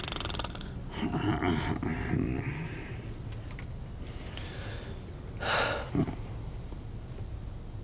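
Soft snoring and breathing from a sleeper under the covers: a wavering snore about one and a half seconds in and a breathy one about five and a half seconds in, followed by a short soft knock.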